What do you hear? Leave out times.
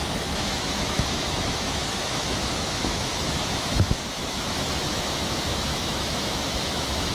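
Steady rush of splashing water from a swimming-pool water feature.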